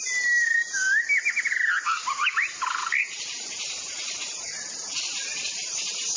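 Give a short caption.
White-rumped shama singing: four bursts of loud, clear whistled phrases that glide up and down, with pauses between them. A steady high hiss runs underneath.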